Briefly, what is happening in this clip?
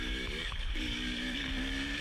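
KTM 300 XC-W's two-stroke single-cylinder engine being ridden hard off-road, its revs rising and falling over and over through throttle changes and shifts, over a constant rush of noise.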